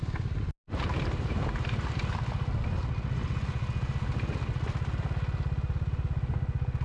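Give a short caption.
Motorcycle engine running steadily while riding along a rough dirt track, with some gravel rattle.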